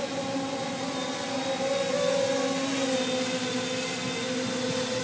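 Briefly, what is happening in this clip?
Custom-built quadcopter's electric motors and propellers buzzing steadily, growing louder as it comes down near the ground.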